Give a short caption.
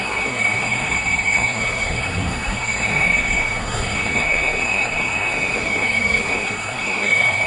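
A running Vertiv Liebert Hipulse U 60 kVA UPS gives a steady fan hiss with a high-pitched whine of several steady tones.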